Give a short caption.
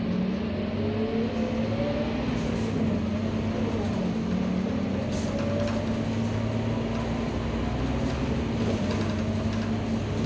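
Scania Euro 4 city bus on the move, heard from inside the passenger cabin: the diesel engine and drivetrain give a steady hum that shifts pitch now and then, with rising whines as the bus gathers speed.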